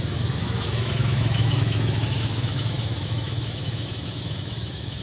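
Low, steady engine hum of a motor vehicle going by, growing louder about a second in and slowly fading toward the end.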